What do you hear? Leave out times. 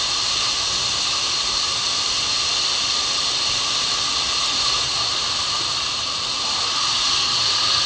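Fire extinguisher discharging.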